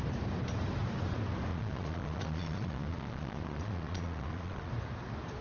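Melbourne W-class tram running slowly past at street level: a low rumble with scattered sharp clicks from wheels and rails, fading over the last few seconds as it draws away.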